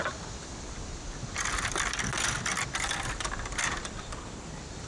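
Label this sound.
camera handling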